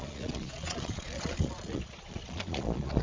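Wind buffeting the microphone in a fluctuating low rumble, with faint spectators' voices and a few light clicks over it.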